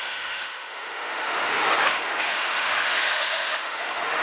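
Factory-floor din of an engine assembly line: a continuous mechanical noise without a clear pitch, its character changing abruptly a few times.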